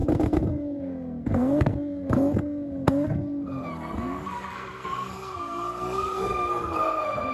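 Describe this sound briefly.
Infiniti Q50 Sport on test pipes with a flame-map tune, its engine revving with rapid crackling exhaust pops.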